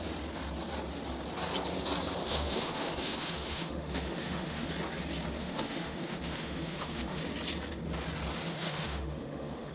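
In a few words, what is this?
scrubbing brush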